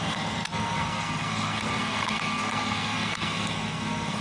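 A steady low motor hum, with a few sharp clicks scattered through it; the loudest click comes just under half a second in.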